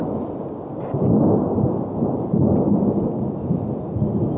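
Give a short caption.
Low rumbling noise in several swells.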